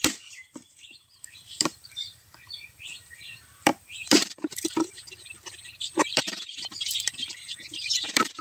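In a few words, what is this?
bamboo sawing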